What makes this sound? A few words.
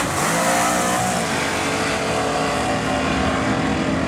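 drag car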